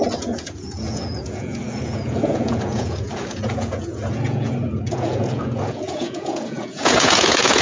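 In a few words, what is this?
pigeon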